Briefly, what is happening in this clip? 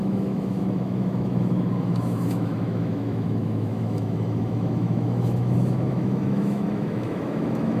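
Car engine and tyre noise from inside a moving car.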